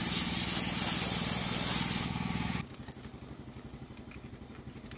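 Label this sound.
spray can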